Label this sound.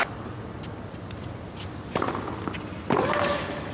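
tennis match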